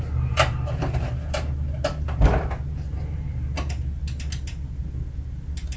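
Small sharp plastic clicks and taps, irregular and scattered, as a small replacement lamp-cover safety switch and its wires are worked into the open plastic projector housing by hand. There is a duller knock about two seconds in, all over a low steady hum.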